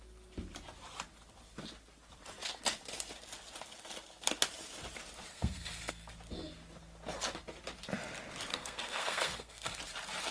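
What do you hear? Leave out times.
Cardboard card box and packs handled, with clicks and knocks as the box is opened and packs are pulled out.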